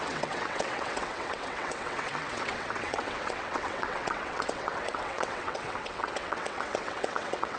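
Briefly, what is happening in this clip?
Audience applauding in a large church.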